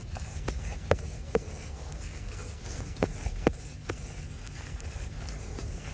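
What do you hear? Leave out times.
Hands mixing damp fishing groundbait in a bowl, worked to a fairly dry consistency.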